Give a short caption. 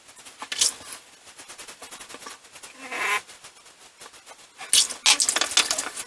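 Double-edge safety razor, a vintage Gillette Flare Tip with a Feather blade, cutting through lathered stubble on a with-the-grain pass: a scratchy, crackling scrape. The first few strokes are faint and scattered.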